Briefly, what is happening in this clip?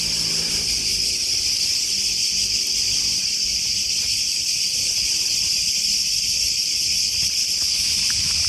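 A chorus of cicadas buzzing in a continuous high-pitched drone that never lets up.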